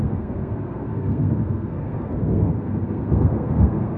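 Low road and engine rumble heard from inside a moving car, steady with small swells, with a few faint ticks.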